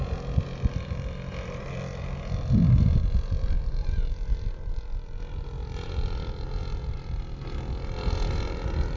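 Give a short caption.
Evolution 33 two-stroke gasoline engine of a Hanger 9 Super Cub RC plane droning in flight, its pitch slowly drifting as the plane moves across the sky.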